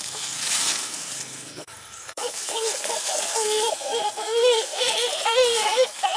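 A young monkey calling over and over in short wavering cries, starting after a short break, with rustling of leaves and branches before it.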